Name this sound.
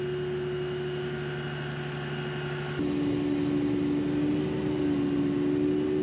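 truck engine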